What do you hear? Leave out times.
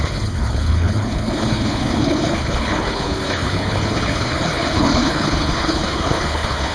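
Drift cars' engines, among them the Toyota AE86's supercharged 4A-GZE four-cylinder, revving up and down as they slide around the course.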